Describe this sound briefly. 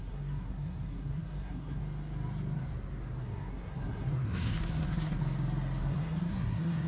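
A cat purring.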